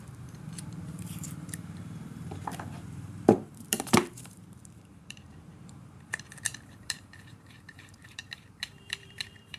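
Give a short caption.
Metal-on-metal clinking as a screwdriver drives the two body screws into a Hyundai Xcent electric power steering motor's housing.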